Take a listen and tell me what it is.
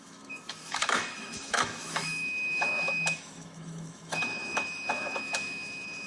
Sberbank-ATM-processed
Processed russian atm
16bit, atm, machine, recording, speech, voice